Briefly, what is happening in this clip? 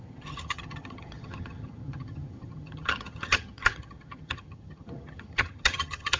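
Bolt of a .300 Win Mag bolt-action rifle being worked by hand: a run of irregular sharp metallic clicks and clacks as the bolt handle is lifted, cycled and closed on a resized case to test how it chambers.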